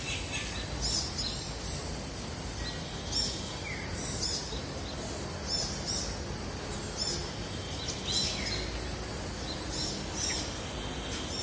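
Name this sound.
bird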